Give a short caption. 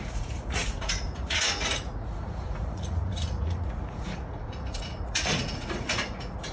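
Metal scaffold tubes clinking and knocking as one is raised on an installation pole and hooked onto a scaffold standard: a few sharp clanks.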